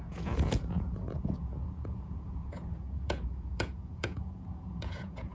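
Plastic LEGO minifigure tapped down on a hard surface as a hand moves it: a few sharp clicks, three of them about half a second apart in the middle, with a brief rustle of handling about half a second in and again near the end, over a low steady hum.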